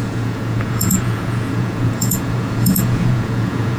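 A few faint computer mouse clicks, roughly one a second, against near silence.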